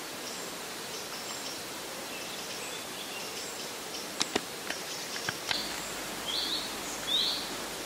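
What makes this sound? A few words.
bird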